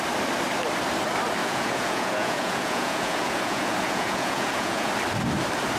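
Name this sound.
weir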